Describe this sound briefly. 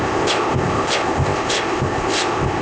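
DeMarini bat being turned by hand between the rollers of a bat-rolling machine during a heat roll.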